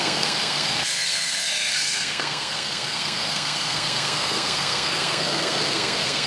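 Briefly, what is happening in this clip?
Elcon vertical panel saw cutting an OSB board, its blade running with the dust extraction, making a loud, steady sawing noise.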